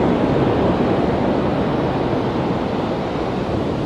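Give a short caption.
Ocean surf breaking on a sandy beach: a continuous wash of waves that swells and fades.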